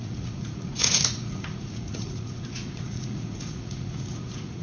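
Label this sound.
velcro strap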